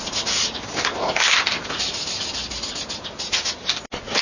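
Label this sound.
spray can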